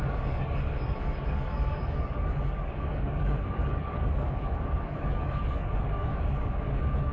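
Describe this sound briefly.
Dubai Metro train running on elevated track, heard inside the carriage: a steady low rumble of the wheels on the rails, with a faint constant whine above it.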